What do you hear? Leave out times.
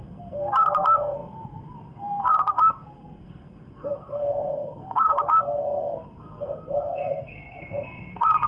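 Zebra doves (perkutut) cooing.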